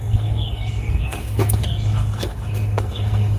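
Scattered sharp clicks and small knocks of hands working a wiring harness and plastic plug through a car's door jamb, over a steady low hum, with faint bird chirps.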